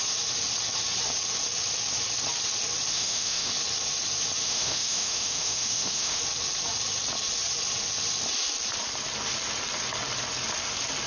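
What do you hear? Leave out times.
Saucepan of water boiling over a lit gas burner with two eggs in it.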